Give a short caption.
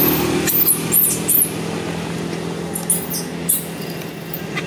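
Baby macaque calling over and over: runs of short arched coos broken by very shrill screams.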